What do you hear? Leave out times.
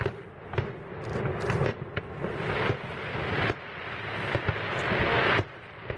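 Aerial firework shells bursting overhead.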